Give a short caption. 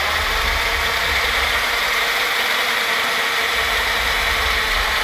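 Cordless drill running steadily at speed, spinning a line spool that winds braided fishing line onto it.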